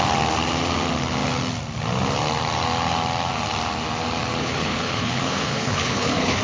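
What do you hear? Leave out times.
Engines of several compact demolition derby cars running and revving at once, their pitches rising and falling as the cars manoeuvre.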